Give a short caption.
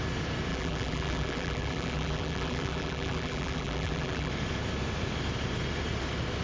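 Eurocopter AS350B3 Ecureuil single-turboshaft helicopter in cruise flight, heard from inside the cabin: a steady, loud low drone of rotor and engine with a faint high whine held at one pitch.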